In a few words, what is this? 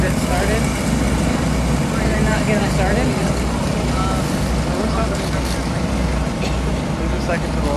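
go-kart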